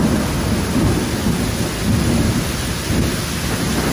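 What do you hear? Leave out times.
Heavy rain falling steadily during a thunderstorm.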